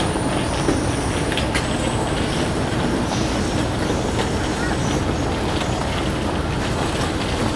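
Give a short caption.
Amtrak Northeast Regional passenger train standing at the platform.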